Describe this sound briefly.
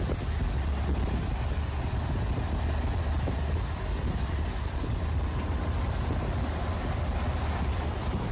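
A boat's engine running steadily, a deep low rumble with a constant hiss above it.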